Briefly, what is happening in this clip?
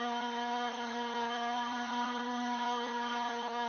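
Electric orbital palm sander running steadily with a constant motor hum, its worn 150-grit sandpaper pressed against a dried textured paint coat on a wall to smooth and even it out.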